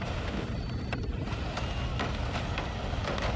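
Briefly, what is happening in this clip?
Thin sheets of lake shore ice cracking and clinking together as the broken plates shift on the water. The cracks are sharp and irregular.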